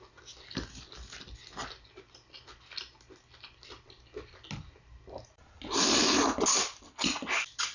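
Close-miked eating sounds: soft wet chewing and lip smacks as buttery lobster tail meat is eaten by hand. Near the end comes a loud, noisy burst lasting about a second, then a few shorter ones.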